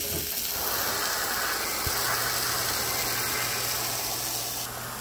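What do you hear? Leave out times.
Propane torch with a handheld broiler attachment burning with a steady hiss.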